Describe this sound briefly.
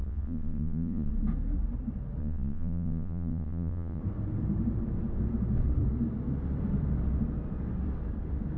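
Steady low rumble of a truck running, even throughout with a few faint clicks.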